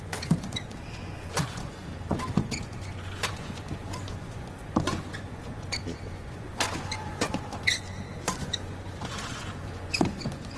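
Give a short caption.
Badminton rally.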